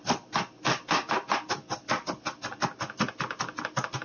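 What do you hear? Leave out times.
Kitchen knife rapidly chopping an onion on a cutting board to mince it.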